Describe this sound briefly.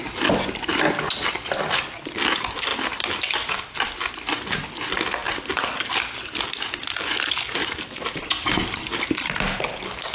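Mukbang eating sounds: chewing, with chopsticks and spoons clicking against bowls and a metal platter, while a whole boiled chicken is pulled apart by gloved hands.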